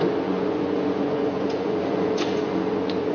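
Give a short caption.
Mustard seeds spluttering in hot oil in a wok for a tadka, a few scattered sharp pops over a steady hum.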